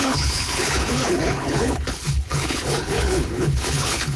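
Long zip on a soft camo fabric bait-boat carry bag being drawn open in a continuous rasp, with the bag's fabric rustling.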